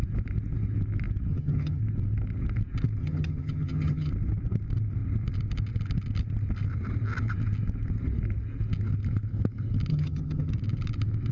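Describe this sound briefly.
Mountain bike riding fast down a dirt and gravel trail: a steady low rumble of tyre and wind noise on the microphone, with frequent small clicks and rattles from the bike and loose stones.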